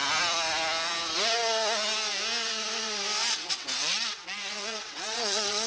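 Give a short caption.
Dirt bike engine revving and pulling hard up a steep dirt hill.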